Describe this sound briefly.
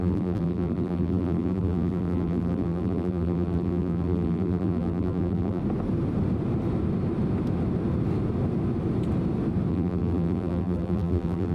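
Steady low cabin rumble of a Boeing 767-300 airliner taxiing, heard from inside the passenger cabin, even and unchanging throughout.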